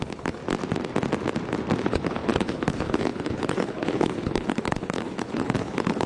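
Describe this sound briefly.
Fireworks display at full barrage: aerial shells bursting one after another in a dense, continuous run of bangs and crackling, with no break.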